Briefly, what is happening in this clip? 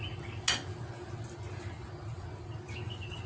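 A spoon clicking against a ceramic plate a few times while food is taken and eaten.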